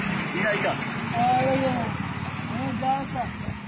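People talking over a steady hum of road traffic.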